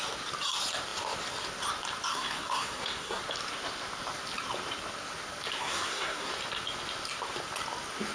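A person chewing a mouthful of food, with irregular small crunches and clicks.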